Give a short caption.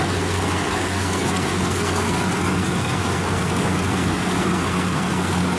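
Kubota DC-70 combine harvester running steadily under load while harvesting rice: a constant diesel engine hum with the clatter and whirr of the cutter, chains and threshing machinery.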